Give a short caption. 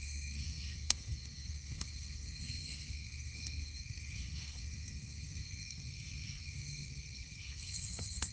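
A steady night chorus of crickets chirping.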